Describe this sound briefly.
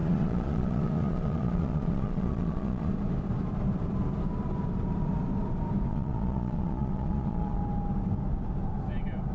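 Sports car engine and road noise heard from inside the cabin on a hard acceleration run.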